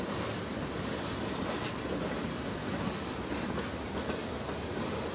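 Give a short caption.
Freight cars of a train rolling past, a steady rumble of steel wheels on rail with light clicking over the rail joints.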